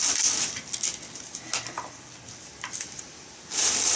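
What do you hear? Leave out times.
Rustling and crackling handling noises from hands working at something in the lap.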